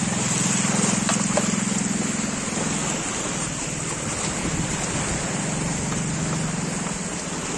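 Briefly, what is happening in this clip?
Sea water washing and churning, with wind on the microphone and a steady low drone. A few sharp clicks come through now and then.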